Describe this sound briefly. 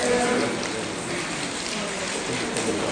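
A woman's voice speaking over the hall's sound system.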